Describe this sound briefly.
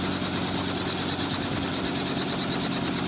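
Light helicopter running on the helipad with its engine and rotor going steadily.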